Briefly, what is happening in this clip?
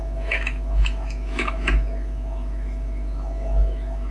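Computer keyboard typing.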